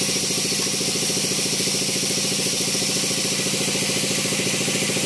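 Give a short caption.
Band sawmill cutting teak wood: a steady hiss of the blade running through the timber over the machine's running noise.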